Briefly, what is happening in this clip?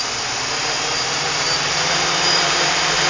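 Erle-Copter quadcopter's electric motors and propellers running during a take-off attempt, with a steady high whine over a lower hum.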